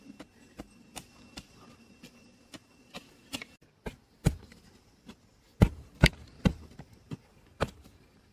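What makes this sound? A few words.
hoe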